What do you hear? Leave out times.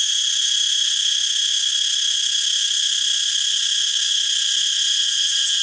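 Cicada singing: a continuous, steady, high-pitched buzz.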